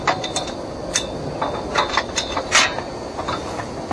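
Irregular metallic clicks and clinks from a simple water-well drilling rig's mechanism, some with a brief ring, the sharpest about two-thirds of the way through.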